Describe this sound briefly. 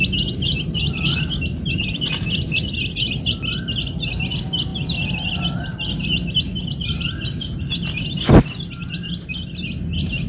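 A flock of young chicks chirping constantly, dozens of short high peeps overlapping.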